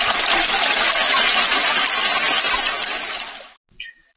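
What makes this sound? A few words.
water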